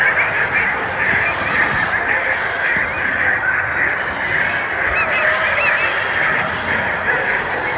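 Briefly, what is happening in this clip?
A steady chorus of many Alaskan husky sled dogs yelping and barking together at a sled dog race start, many short overlapping calls with no pause.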